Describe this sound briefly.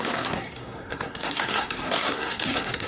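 Crinkling of a plastic Cheetos snack bag as hands reach into it and pass it along, a dense run of irregular crackles.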